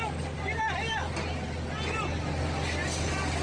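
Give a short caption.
Several people's voices calling out and talking over a steady low engine drone.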